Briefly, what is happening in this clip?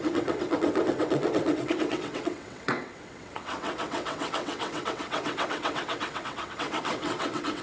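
Green water-soluble crayon stick rubbed quickly back and forth on textured watercolour paper: scratchy scrubbing strokes in three long runs, with two sharp knocks between them.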